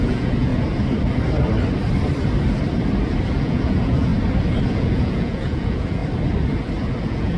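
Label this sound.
jet aircraft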